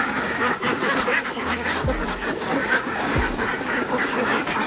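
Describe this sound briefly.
A large flock of egg-laying ducks quacking continuously, many calls overlapping into a steady din.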